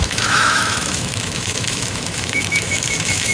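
Wood fire crackling and popping in the firebox of a Winnerwell Iron camping stove, with cabbage rolls grilling on its grill plate, over a steady background hiss.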